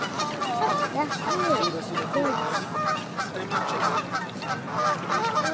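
A chorus of waterfowl calling at a pond: many short calls overlapping one another, each rising and falling in pitch.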